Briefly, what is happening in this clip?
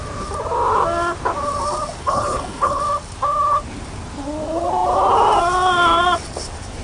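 Backyard hens clucking and calling.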